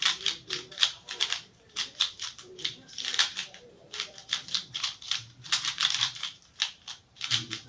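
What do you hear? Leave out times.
QiYi Valk 3 M magnetic 3x3 speedcube being turned fast in a speedsolve: rapid flurries of crisp plastic clicking and clacking from the layers, with short pauses between flurries.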